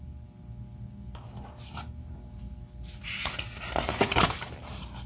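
A large picture-book page being turned, the paper rustling and crackling for about a second and a half, loudest about three and a half to four and a half seconds in, after a few faint taps of the book being handled.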